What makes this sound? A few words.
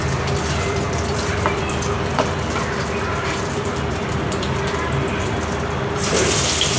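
frying fish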